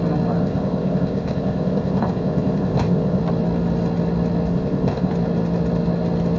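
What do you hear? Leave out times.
Steady machine hum, unchanging in pitch, with a few faint clicks and taps from helmets being handled.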